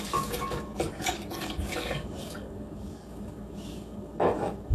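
Milk poured from a cup into a glass blender jar: a thin splashing trickle with small clinks for a couple of seconds, fading out. A single sharp knock about four and a half seconds in.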